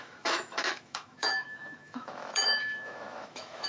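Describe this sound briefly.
Spoons and chopsticks clinking against ceramic bowls and plates during a meal.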